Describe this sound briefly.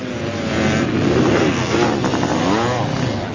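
Several vintage motocross motorcycles racing past, their engines revving up and down and overlapping as they go by one after another.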